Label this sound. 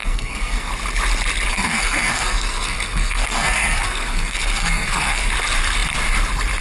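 water splashing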